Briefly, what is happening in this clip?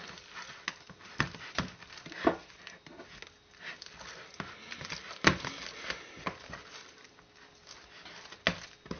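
Wet, sticky bread dough being squeezed and mixed by hand in a plastic bowl: irregular squelching and tearing of the dough, with sharp knocks of hand and wooden spoon against the bowl.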